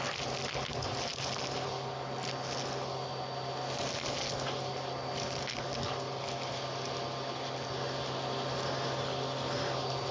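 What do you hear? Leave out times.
Bissell PowerLifter vacuum cleaner running with a steady hum while its hose nozzle sucks seashells, plastic beads and sand out of a shag rug.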